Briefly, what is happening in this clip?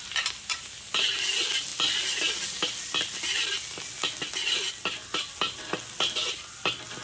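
Chopped garlic sizzling in hot oil in a steel wok, with a metal spatula scraping and clacking against the pan.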